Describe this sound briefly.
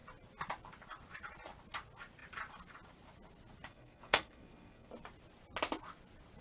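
Hinged plastic Easter eggs being handled, opened and snapped shut: scattered sharp plastic clicks.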